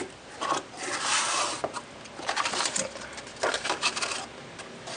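A cardboard box being opened and its paper manual handled: scattered rustling, scraping and light clicks.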